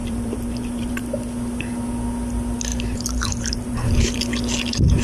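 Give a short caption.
A person chewing on chicken feet stewed in spiced red soup.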